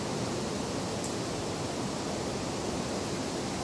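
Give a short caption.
Steady, even rushing noise outdoors, like fast water.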